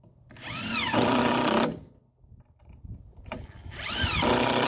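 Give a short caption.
DeWalt cordless impact driver driving three long screws into treated lumber, one after another. Each run starts with the motor whirring up in pitch and ends loudest as the impacts hammer the screw home.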